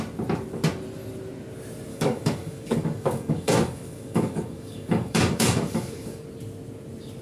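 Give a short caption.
Irregular knocks and clatters of a black metal baking tray bumping on a marble countertop while thin pizza dough is pressed and stretched into it by hand.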